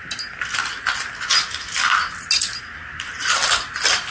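Small trinkets clicking and rattling in a cardboard gift box as fingers pick through them, a string of faint, irregular light clicks and tinkles.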